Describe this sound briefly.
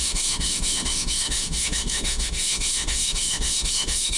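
Gihei HAP40 steel chef knife being stroked back and forth across a 120-grit Shapton Glass sharpening stone.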